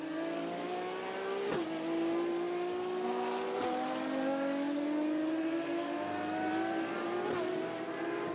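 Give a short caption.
Ferrari XX-programme V12 track cars (FXX, 599XX) running hard. The engine pitch climbs and snaps down at each gear change, again and again, as the cars accelerate through the gears.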